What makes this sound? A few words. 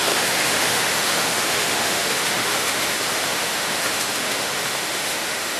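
rain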